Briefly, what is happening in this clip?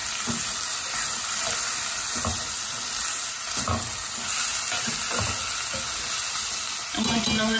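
Taro stolons (lota) sizzling as they fry in spiced onion paste in a stainless steel pot while being stirred with a spoon. A few sharp knocks of the spoon against the pot.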